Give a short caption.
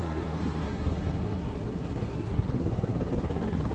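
UH-60 Black Hawk military helicopter hovering low: steady, loud rotor and turbine noise with a strong low rumble.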